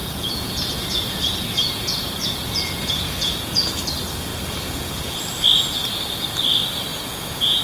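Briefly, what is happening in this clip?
Birds calling over a steady outdoor hiss.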